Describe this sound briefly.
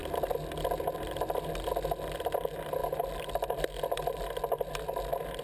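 Wheels rolling fast over rough asphalt, a steady rolling noise with a constant rattle and low rumble.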